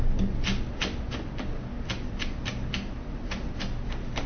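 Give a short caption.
Kitchen knife mincing tamarind leaves on a plastic cutting board.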